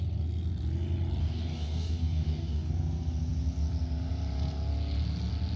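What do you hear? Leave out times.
Lifted pickup truck's engine revving hard as it churns through a mud pit, with a steady low engine drone throughout.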